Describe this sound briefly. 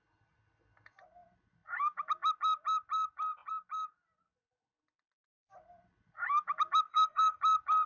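Female zebra dove (perkutut) calling to a male.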